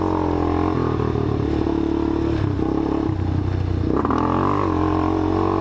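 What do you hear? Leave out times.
Rebuilt ATV's single-cylinder engine running while being ridden, revving up and down repeatedly.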